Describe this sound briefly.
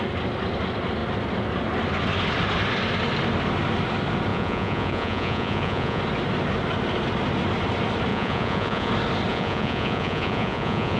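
Diesel-electric locomotive engine running steadily at the head of a loaded grain train as the train creeps slowly forward.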